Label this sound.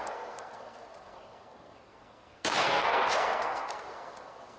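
shotgun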